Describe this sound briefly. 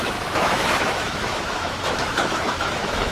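A sheet of adhesive wood-grain vinyl film rustling and crinkling as it is handled and smoothed by hand: a steady rustling hiss with light crackles scattered through it.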